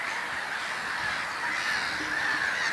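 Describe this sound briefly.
Dense chorus of many water birds calling together, a steady din.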